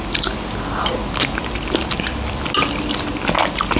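Close-miked mouth chewing soft pasta: scattered wet smacks and clicks at irregular intervals, with a sharper click about two and a half seconds in.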